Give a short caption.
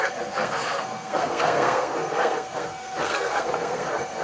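Pressure washer spraying a wooden deck.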